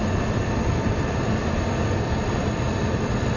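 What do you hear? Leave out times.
Motorhome driving on the highway, heard from inside the cab: a steady mix of engine, tyre and wind noise.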